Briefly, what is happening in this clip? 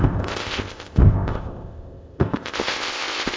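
Aerial firework shells bursting in a dense, continuous barrage of booms and crackling.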